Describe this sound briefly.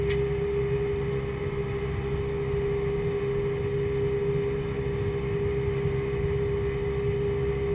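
Mercury 175 hp two-stroke XR2 engine driving a Mercury Sport Jet pump, running steadily at speed with the boat on plane, a steady pitched drone over a low rumble.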